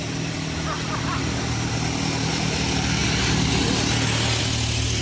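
A motor vehicle's engine running steadily at a low, even pitch, getting a little louder around the middle.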